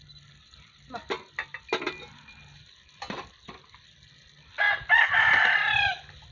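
A rooster crowing once, a call lasting about a second and a half, starting about four and a half seconds in.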